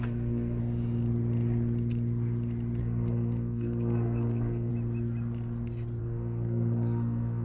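A steady, loud motor hum with a low droning pitch that does not change, with a few faint clicks over it.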